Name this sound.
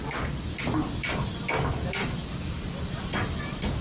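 rooster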